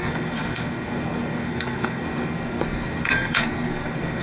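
Metal fork cutting into meatloaf and clicking against the plate, with a few sharp clicks, two of them close together about three seconds in.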